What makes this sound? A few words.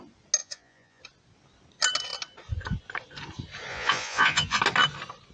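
wrench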